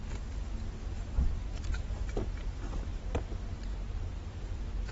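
Wind rumbling on the microphone, with scattered light clicks and taps from handling a fishing rod and reel while a hooked fish is brought in, and one low thump about one and a half seconds in.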